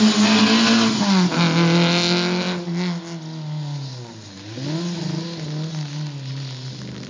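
Racing hatchback's engine pulling hard at high revs, with a quick drop in revs a little under one and a half seconds in, like a gear change. Then a more distant racing engine dips sharply in revs about four and a half seconds in and pulls up again.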